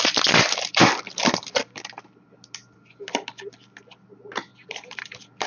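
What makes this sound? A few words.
card pack wrapper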